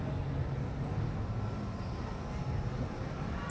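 A low, steady rumble with no clear pitch.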